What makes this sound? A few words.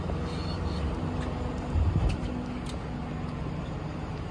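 diesel engine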